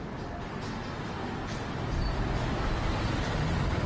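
A motor vehicle approaching along the street over a background of street noise, its low engine and tyre rumble growing louder from about two seconds in.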